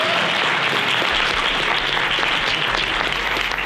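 Audience applauding steadily: a dense, even patter of many hands clapping.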